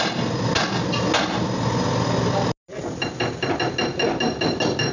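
A hand hammer striking steel on a dump truck's hoist arm linkage: three heavy blows, then, after a cut, a quick run of lighter metallic hits with a ringing tone, about four or five a second.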